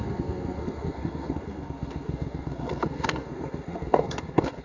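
Suzuki Intruder 800's V-twin engine running under way with a steady low beat. A few sharp clattering knocks come from about three seconds in.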